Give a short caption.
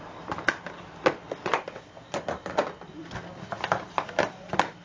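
Clear plastic egg cartons being handled and opened.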